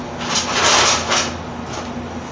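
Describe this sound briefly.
Metal door being opened and let swing under a newly installed door closer, being tested: a series of clunks and knocks.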